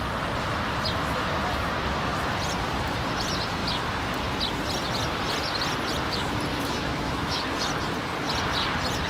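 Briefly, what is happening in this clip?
Birds calling: many short, high calls over a steady rushing background noise.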